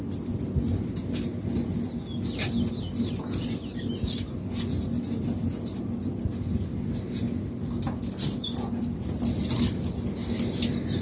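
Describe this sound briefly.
Two dogs, a blue pit bull and a black-and-tan dog, scuffling and wrestling on concrete: quick scuffs and scrabbling claws.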